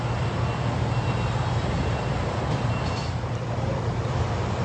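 Steady low diesel engine rumble from the crane lowering a steel support column.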